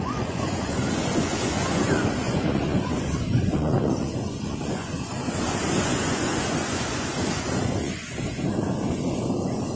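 Small sea waves breaking and washing up a fine-pebble shore, a steady surf with wind buffeting the microphone.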